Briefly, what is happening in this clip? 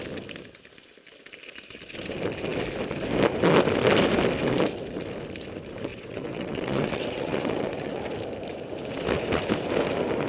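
Wind rushing over a helmet camera's microphone, with tyre noise and light rattling from a mountain bike descending a wet gravel trail at speed.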